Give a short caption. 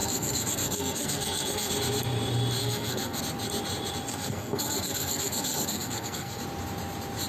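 Graphite pencil shading on paper: faint, repeated back-and-forth scratching strokes that come and go as the blocks of a drawn scale bar are filled in.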